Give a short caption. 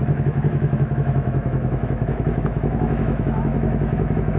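Kawasaki Ninja 400's parallel-twin engine idling steadily, just after being started.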